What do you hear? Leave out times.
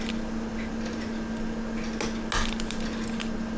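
Thin clear plastic film crinkling as it is pressed and worked over a watch dial, with a few small sharp clicks.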